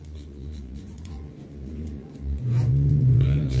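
Blue ballpoint pen scratching across paper as a word is written out by hand. A low steady hum comes in about halfway through and grows louder.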